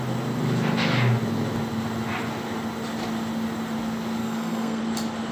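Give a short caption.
Shinohara 52 offset printing press humming steadily, with several sharp metal clanks and knocks as the printing unit's guard cover is handled.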